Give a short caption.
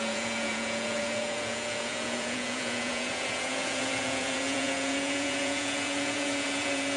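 BioloMix 2200 W blender motor running at speed through a thick mixture with a steady whine.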